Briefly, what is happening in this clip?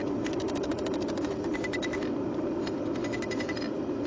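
The forge burner roars steadily and loudly. Over it a hand hammer strikes a hot Damascus steel bar on the anvil in runs of quick ringing blows.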